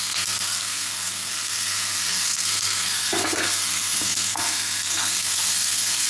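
Chopped onions, tomatoes and green chillies sizzling steadily in hot oil in a frying pan, with a few light clicks of a spoon and a wooden spatula against the pan as red chilli powder is added and stirred in.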